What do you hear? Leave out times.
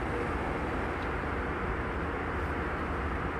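Steady low rumble of an Airbus A321 airliner cabin, heard from a first-class seat.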